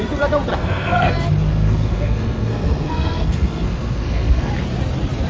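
A vehicle engine idling steadily, under scattered short shouts and calls of men's voices.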